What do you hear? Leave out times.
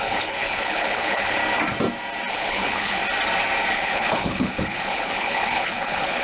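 Small 370-watt wood lathe running while a scraper made from a drill bit cuts into the spinning wooden bowl blank. The scraping of the tool on the wood is continuous and rasping over the motor's steady hum, with a few sharp knocks.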